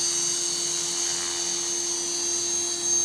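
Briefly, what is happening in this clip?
Align T-Rex 450 Pro electric RC helicopter flying: the steady high whine of its brushless motor and gears over the rotor blades. It fades as the helicopter climbs away.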